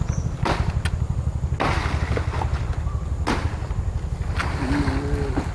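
A blade chopping into the stalk of a felled kepok banana plant: three sharp chops a second or so apart, over a steady low rumble.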